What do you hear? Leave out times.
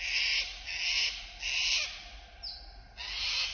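Sulphur-crested cockatoos screeching.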